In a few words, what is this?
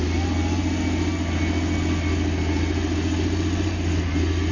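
soil compactor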